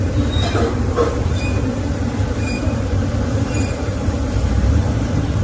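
Steady low rumble with the hum of Asian honey bees (Apis cerana) flying around a comb frame lifted from the hive, and two light knocks about half a second in.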